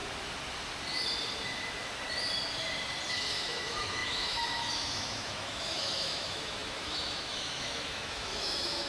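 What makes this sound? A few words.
birds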